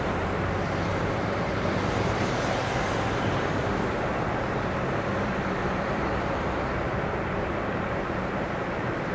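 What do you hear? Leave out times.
Vehicle engines idling in stopped highway traffic, a steady low hum over road noise.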